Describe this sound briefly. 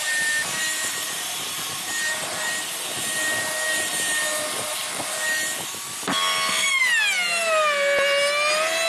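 Electric grinder fitted with a sanding drum running steadily as it sands the inside of a slot in an old railway-sleeper plank.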